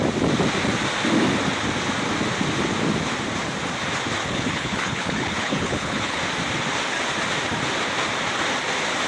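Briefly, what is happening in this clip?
Torrential rain pouring down in strong wind, a loud steady rush of water.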